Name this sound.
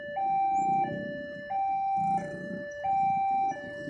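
crossing alarm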